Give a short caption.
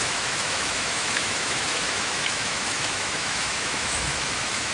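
Steady outdoor hiss, with a few faint scattered ticks.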